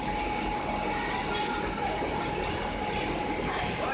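Steady machinery din of a garment factory cutting floor, with a faint steady whine through most of it.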